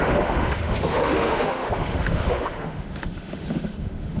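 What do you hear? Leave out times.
Water splashing and lapping around a kayak.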